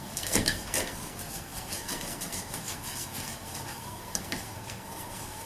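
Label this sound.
box cutter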